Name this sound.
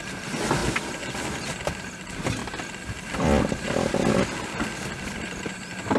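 ambience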